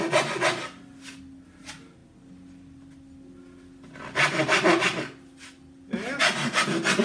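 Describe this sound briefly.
Hand file rasping rapidly along the edge of a flamed maple cello back in quick back-and-forth strokes, rough-trimming the plate's edge to its outline.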